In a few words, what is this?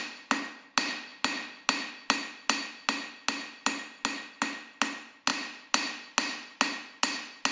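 hammer on anvil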